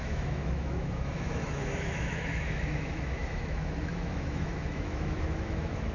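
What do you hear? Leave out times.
Steady low engine and road rumble of a car driving through city streets.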